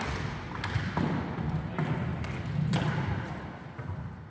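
Inline skate wheels rolling on a wooden hall floor, with several sharp knocks of hockey sticks striking the ball and floor during play.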